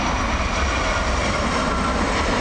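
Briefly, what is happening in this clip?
Boeing 757 jet airliner on landing approach passing close by, its twin engines making a loud steady jet noise.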